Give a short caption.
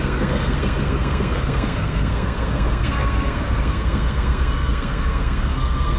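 Diesel engine of a small bulldozer running steadily, with scattered metallic clanks and rattles.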